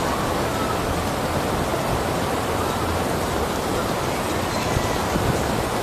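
Heavy tropical rain pouring down, a steady hiss of falling water.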